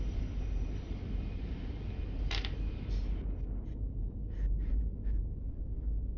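A sharp click about two and a half seconds in as the hermit crab's shell meets the wooden tabletop, then a few faint ticks as its legs tap the wood while it walks, over a steady low rumble.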